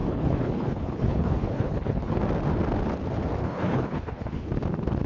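Wind blowing across the microphone: a loud, uneven low rumble.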